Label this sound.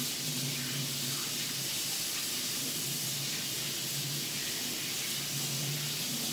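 water tap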